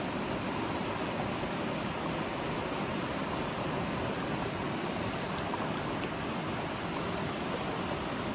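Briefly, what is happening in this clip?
Steady rushing of a muddy river flowing over rocks, even and unbroken.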